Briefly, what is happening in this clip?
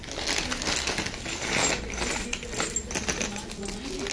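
Thin clear plastic bags crinkling and rustling as they are handled and opened, with small rotary-tool accessories shifting inside. The crackles come in an irregular scatter.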